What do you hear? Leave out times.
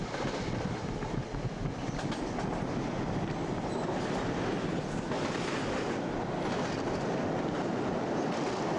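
NJ Transit commuter train running at speed, heard at an open window in the vestibule between cars: a loud, steady rumble of steel wheels on the rails with repeated clicks from the track.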